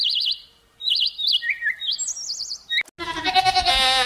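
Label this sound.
goat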